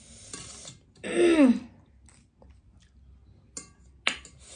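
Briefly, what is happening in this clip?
Eating sounds: metal chopsticks clicking against a ceramic plate as the last spicy ramen noodles are picked up, with chewing and a couple of hissy mouth noises.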